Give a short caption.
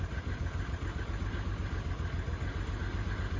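Mitsubishi 3000GT VR-4's twin-turbo 6G72 V6 cold-started.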